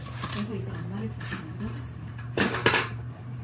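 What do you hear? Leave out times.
A voice narrating a story in the background over a steady low hum, with a few sharp knocks and clicks.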